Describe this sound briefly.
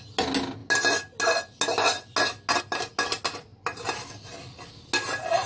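Slotted metal spoon scraping and clinking against a metal pan in quick repeated strokes, scraping the last of the jaggery syrup out onto the rice.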